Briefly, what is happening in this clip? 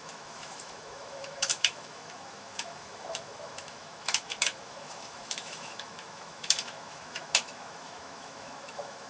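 Short, sharp, irregular plastic clicks and ticks as wires and terminal pins are handled and pushed back into a Fiat Albea engine ECU harness connector housing.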